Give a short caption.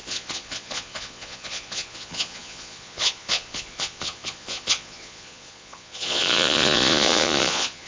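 Small painting spatula scraping smooth filler paste onto a stretched canvas in short strokes.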